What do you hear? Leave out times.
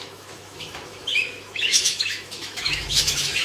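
Budgerigars chirping and chattering in short, high-pitched calls that come again and again.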